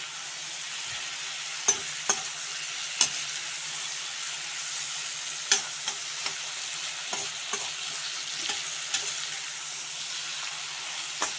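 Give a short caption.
Chicken, onions and masala sizzling as they are stir-fried in a karahi, with frequent irregular clicks and scrapes of a perforated metal spatula against the pan. A low steady hum runs underneath.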